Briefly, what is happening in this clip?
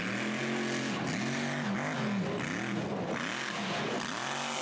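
Mega mud truck's engine running hard on a race run.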